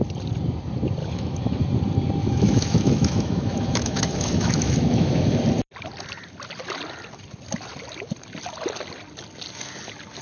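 Wind buffeting the microphone as a loud, fluttering rumble. About five and a half seconds in it cuts off suddenly, leaving quieter outdoor water sounds with scattered small clicks and splashes.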